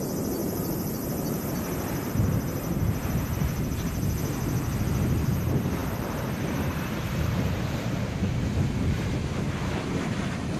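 Strong gusty wind buffeting the microphone, the loudest sound throughout, over the twin turboprop engines and propellers of a Dash 8 Q400 rolling along the runway after landing, with a thin high engine whine that fades near the end.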